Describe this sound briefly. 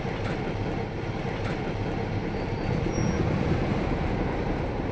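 A train on the move.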